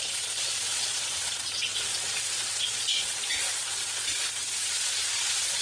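Sliced carrot, sweet pepper and celery frying in hot vegetable oil and beef fat in a cast-iron kazan: a steady sizzle, with the vegetables stirred by a metal spoon.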